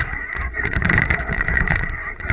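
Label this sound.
rowing boat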